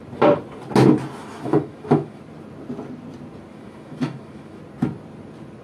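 An aquarium lid being lowered and handled on the tank: a few sharp knocks and clunks, the loudest two about half a second in, then smaller knocks and two light taps near the end.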